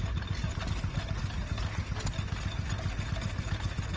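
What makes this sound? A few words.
stationary engine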